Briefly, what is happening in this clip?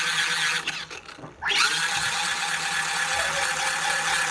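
Motor of a mini portable folding washing machine running loud and steady with a high whine as its tub spins the laundry.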